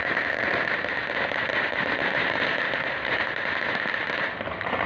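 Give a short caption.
Many firecrackers and fireworks going off at once in a dense, continuous crackle.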